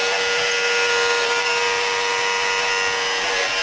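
Electric hair clippers running with a steady buzz while shaving a woman's hair down to the scalp.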